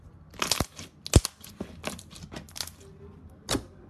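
Translucent yellow slime being pressed and folded by hand, giving a string of sharp crackling pops as trapped air bubbles burst; the loudest pop comes about one and a half seconds in.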